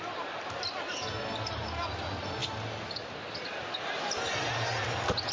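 Steady murmur of a large arena crowd during live play, with a basketball being dribbled on a hardwood court as a few separate sharp knocks, the clearest about two and a half seconds in and near the end.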